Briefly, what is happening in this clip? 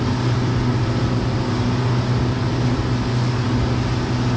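A vehicle's engine running steadily under way, a loud, even deep hum that does not change.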